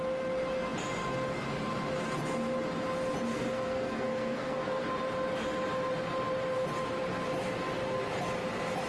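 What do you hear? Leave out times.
Taiwan Railways EMU500 electric multiple unit pulling away from the platform.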